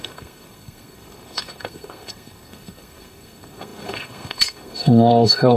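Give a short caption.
Metal clicks and knocks as a steel ball joint puller is handled and a steel caliper is set against its jaws.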